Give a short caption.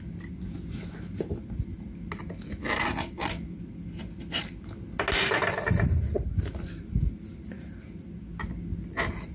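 Clear plastic cover and cardboard box of an action-camera package being handled and pried at: scattered clicks, scrapes and rustles.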